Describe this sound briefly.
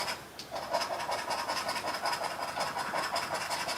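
Scratch-off coating being scraped off a £1 Doubler scratch card in quick, rasping strokes.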